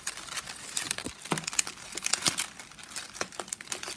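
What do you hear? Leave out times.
Plastic strapping band being threaded and pulled through a woven piece by hand: irregular crinkling, light scraping and small clicks as the strips slide against each other.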